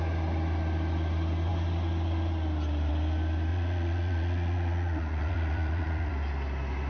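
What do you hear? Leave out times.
Crawler bulldozer's diesel engine running under load, its pitch rising and falling slightly as the load changes.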